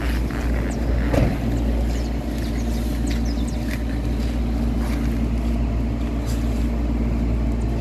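Engine idling steadily, a low even hum, with a few faint scrapes and knocks of a leather boot being handled.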